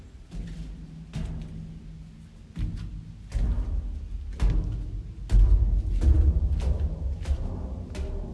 jumping in empty dumpster sounds metallic echoes
I jumped inside an empty dumpster because it sounded cool. I hope you agree!